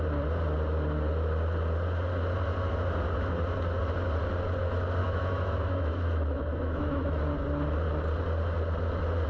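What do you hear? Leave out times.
Dirt-track race car's engine running hard at racing speed, heard from inside the open cockpit as a loud, steady, deep drone.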